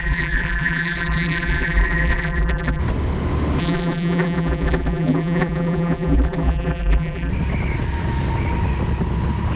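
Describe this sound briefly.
Rental go-kart's small engine running at race speed, heard onboard under heavy wind rush on the microphone.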